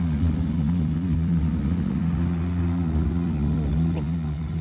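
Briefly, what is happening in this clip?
Sports car engines running at low speed, a steady low engine note with short revs that rise and fall several times.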